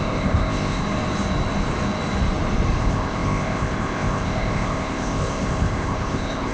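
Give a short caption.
Jet aircraft engines running steadily: an even rush of noise with a steady whine of several held tones.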